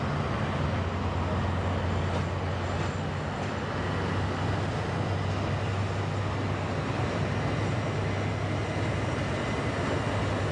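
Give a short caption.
PKP Cargo diesel locomotive running under power as it hauls a long train of cement hopper wagons past, with a steady low engine drone and the noise of the wagons rolling.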